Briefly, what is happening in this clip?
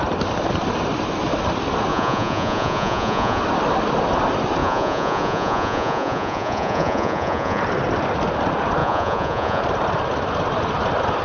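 Gauge 1 model train running on garden railway track: a steady rolling rumble of wheels on the rails.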